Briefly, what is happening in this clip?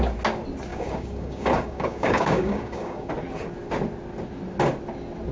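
Irregular clicks, knocks and rattles of hand tools and a plastic toolbox being handled while workmen take down an old mounted microwave.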